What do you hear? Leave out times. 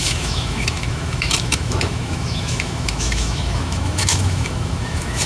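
A knife cutting through a fleshy papaya stem: scattered sharp clicks and snicks of the blade.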